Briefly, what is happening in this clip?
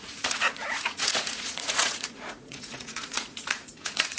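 Bubble wrap and plastic packaging crinkling and rustling as they are pulled off a parcel by hand, in uneven rustles with short pauses.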